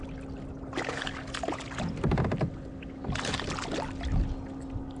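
Water splashing in two bursts, the first about a second in and the second just past the middle, over a steady low hum.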